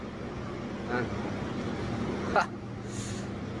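Steady mechanical hum of cold-room refrigeration machinery, with a constant low tone. A man gives a short 'ah' about a second in, and a brief, loud falling sound comes a little past halfway.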